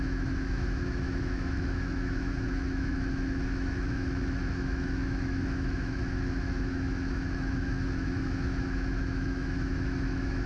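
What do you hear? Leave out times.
Propeller aircraft's engine and propeller droning steadily in cruise, a constant loud hum with one strong low tone over rushing noise.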